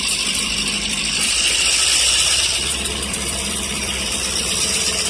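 Union Pacific diesel locomotives running steadily as they move slowly along the track, a constant low engine drone with a hiss above it, a little louder about two seconds in.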